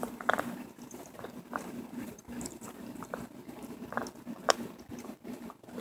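A small dog chewing a dried beef tendon: faint, irregular crunches and clicks of teeth working the hard chew, a few of them sharper than the rest.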